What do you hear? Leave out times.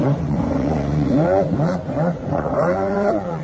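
Stand-up jet ski engine revving hard.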